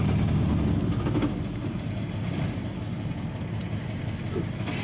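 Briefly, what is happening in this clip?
Heavy diesel engine of a loaded dump truck running as it drives over dirt.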